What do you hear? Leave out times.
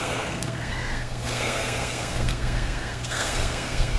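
A few breaths blown into a scuba BC's oral inflator mouthpiece, soft puffs of air with pauses between, inflating the vest by mouth while the inflator button is held in.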